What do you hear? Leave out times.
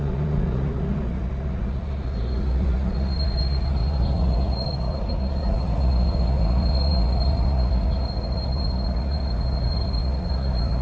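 LAZ A183D1 city bus under way, heard from inside.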